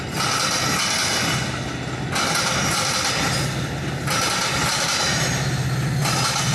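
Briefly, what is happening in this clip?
Grade-crossing warning bells ringing steadily while a Metra commuter train approaches, the rail noise swelling.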